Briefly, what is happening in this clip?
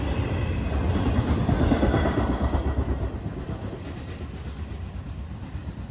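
Freight train of intermodal flatcars carrying highway trailers rolling past, its wheels clattering over the rail joints.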